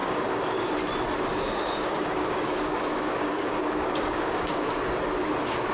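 A steady mechanical hum over an even rumbling noise, with a few faint clicks.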